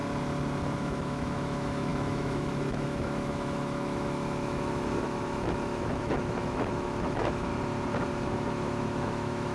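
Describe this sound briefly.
Motorboat engine running at speed while towing an inflatable tube, its steady drone mixed with rushing water.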